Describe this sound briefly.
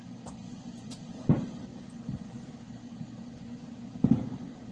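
Handling and prying apart a scooter battery pack of LG MH1 18650 lithium-ion cells in plastic cell holders with a small tool: a couple of sharp clicks.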